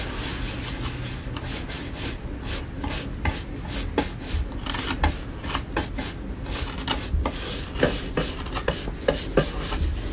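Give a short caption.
Hand-carving a cherry-wood printing block.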